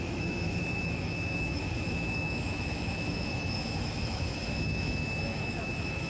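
Jet aircraft turbines running: a steady high whine with two thin high tones over a low rumble.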